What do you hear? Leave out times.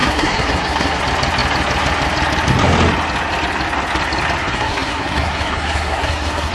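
Steyr 540 tractor's diesel engine idling steadily soon after a cold start in freezing weather.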